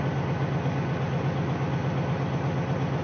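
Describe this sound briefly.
Detroit Diesel Series 60 14-litre six-cylinder diesel idling steadily at about 1000 rpm with cylinders 2 and 5 cut out by the service tool, a cylinder cutout test to check that each injector is firing. The engine note is an even, rapid pulsing.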